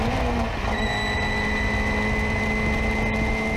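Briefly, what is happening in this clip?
Race-prepared Nissan Sentra's engine heard from inside the cockpit, running hard at high revs with its pitch slowly climbing, over a steady rush of road and wind noise.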